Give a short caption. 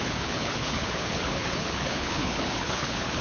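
Two-tiered waterfall about 20 metres high pouring into its pool.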